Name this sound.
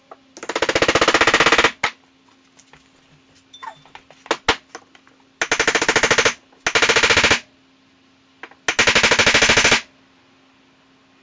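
axe hanging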